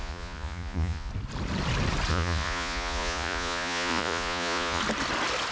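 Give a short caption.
Sea water rushing and splashing around a plastic basket held in the water over the side of a boat, with wind buffeting the microphone.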